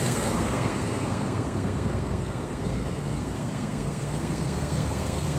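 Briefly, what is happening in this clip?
Cars and a motorbike driving through shallow floodwater on a street, their tyres swishing and splashing through the water over steady engine noise, swelling as each vehicle passes.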